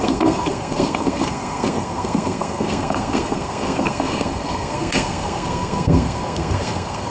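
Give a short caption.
Scattered metallic clicks and taps of a bolt-on cover bracket and its bolts being fitted by hand.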